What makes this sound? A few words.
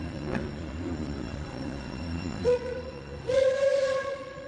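steam train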